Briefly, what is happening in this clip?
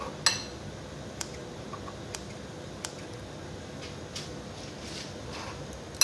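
Steel kitchen scissors snipping soft roasted Hatch chilies in a ceramic bowl: scattered sharp blade clicks.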